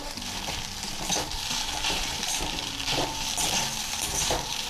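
A metal spatula stirring and scraping poha in an iron kadhai over the flame, with repeated short scrapes against the pan over a steady sizzle.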